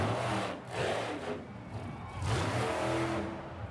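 Monster truck engine revving hard in two loud surges, the pitch rising and falling.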